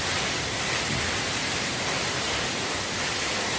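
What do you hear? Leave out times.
Steady rush of a tall waterfall's falling water, an even noise with no break.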